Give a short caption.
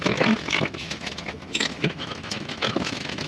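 Irregular scrapes, rustles and clicks of hands handling wiring and parts at a boat console.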